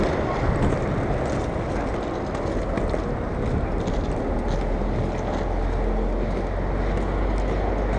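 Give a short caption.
Inline skate wheels rolling over sidewalk paving, a steady rolling noise with wind buffeting the moving camera's microphone.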